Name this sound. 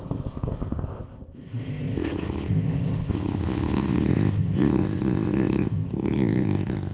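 dirt bike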